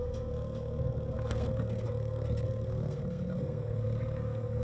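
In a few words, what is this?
wind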